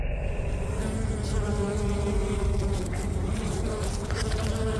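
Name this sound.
flying insect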